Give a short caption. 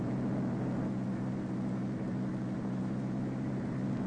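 Steady jet engine noise with a low hum, from the Convair XF-92A delta-wing research jet on high-speed taxi runs, running at an even level without rising or falling.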